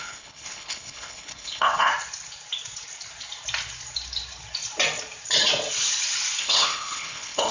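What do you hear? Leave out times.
Dried anchovies, shallots and garlic sizzling in hot oil in a metal wok, with a spatula scraping and clattering irregularly against the wok as they are stirred; some strikes leave the wok ringing briefly.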